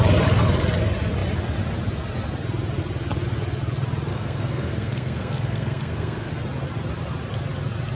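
Steady low engine rumble of a motor vehicle, loudest in the first second and then easing to a lower, even level. A few faint, short high ticks sound over it.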